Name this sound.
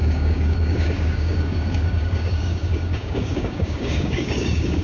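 freight train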